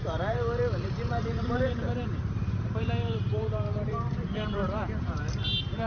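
Men talking throughout, over a steady low rumble.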